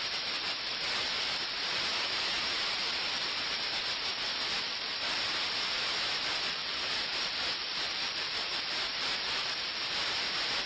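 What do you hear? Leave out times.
Loud, steady static hiss like white noise, unchanging throughout, with nothing else heard through it.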